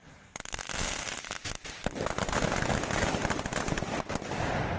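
A string of firecrackers going off in a dense, rapid crackle of bangs, starting about half a second in and running on without a break.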